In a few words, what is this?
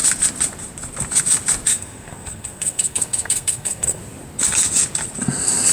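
paintbrush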